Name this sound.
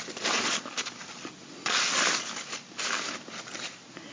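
paper wrapper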